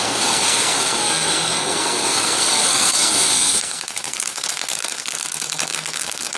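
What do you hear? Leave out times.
Ground fountain firework spraying sparks with a dense crackling hiss.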